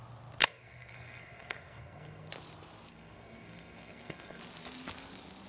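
A single sharp pop about half a second in as the homemade pull-ring pencil flare fires, followed by a few faint scattered clicks.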